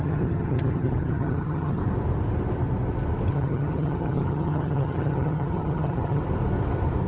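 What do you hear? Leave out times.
Steady road noise inside a car's cabin at highway speed: a constant low rumble of the tyres and engine on a concrete road surface.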